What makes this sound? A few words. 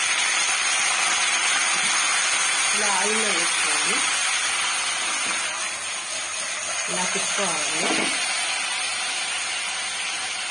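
frying food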